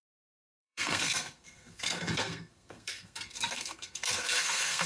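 Fabric pipe sock rustling and scraping as it slides off an aluminium crossbar, with light clicks and knocks from the metal pipe being handled. The sound starts about a second in and comes in uneven bursts.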